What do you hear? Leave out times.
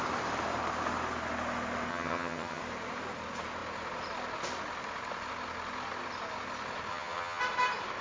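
Steady outdoor street noise.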